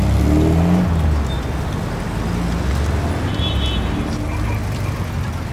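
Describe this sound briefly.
Motor vehicle engine running low and uneven.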